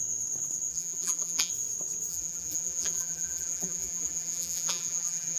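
A cricket trilling steadily, one high unbroken note, with a few faint light clicks.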